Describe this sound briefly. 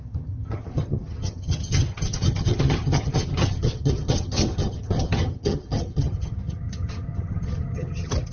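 Kitchen knife scraping the large, tough scales off a mullet in a stainless steel sink, many quick strokes in a row.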